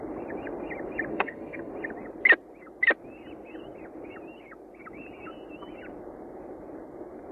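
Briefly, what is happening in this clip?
Falcon chick begging while being fed: two runs of rapid, short high chirps over a steady low hum.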